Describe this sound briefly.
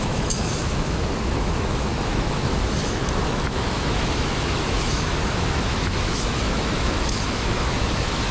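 Steady, loud rush of water from a gorge stream or waterfall.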